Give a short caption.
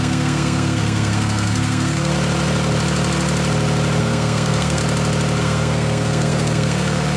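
1959 Aston Martin DB4's twin-cam straight-six engine running again after decades laid up, its ignition fault cured with new parts.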